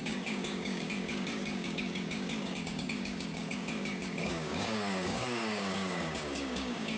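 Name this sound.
chainsaw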